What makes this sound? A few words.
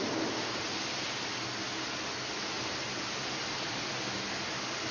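hiss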